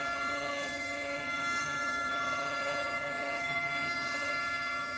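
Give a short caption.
Federal Signal 3T22 three-tone outdoor warning siren sounding a steady alert chord during a test.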